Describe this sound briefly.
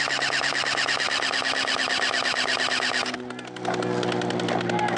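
A&K M249 SAW airsoft electric machine gun firing long full-auto bursts, a rapid even clatter of shots. It comes in three long strings broken by short pauses.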